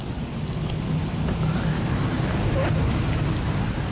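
Steady low hum of a meeting room, with a few faint clicks from a laptop keyboard as the slide is advanced.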